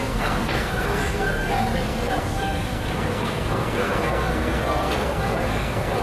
Sao Paulo, entrance market hall